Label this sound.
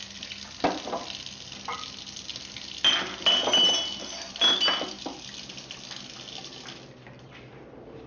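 kitchen sink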